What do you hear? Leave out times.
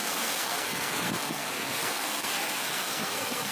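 Steady outdoor noise of wind and small lake waves breaking along a rocky shore.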